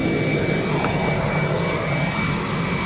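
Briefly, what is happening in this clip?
Ridgid wet/dry shop vacuum running steadily, its motor giving a steady high whine.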